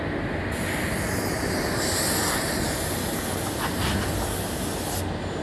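A hiss of compressed air from the Raimann multi-rip saw line's pneumatics. It starts abruptly just under a second in, is loudest around two seconds in, and cuts off sharply about five seconds in.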